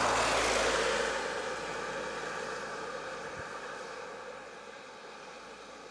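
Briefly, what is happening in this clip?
Road traffic passing close by.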